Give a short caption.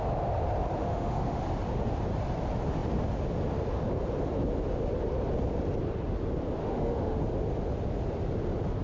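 Wind rushing over the microphone of a bike-mounted camera on a fast downhill ride, mixed with tyre noise on asphalt.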